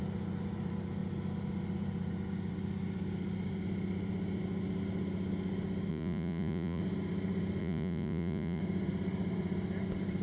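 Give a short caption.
Single-engine float plane's piston engine and propeller droning steadily in cruise.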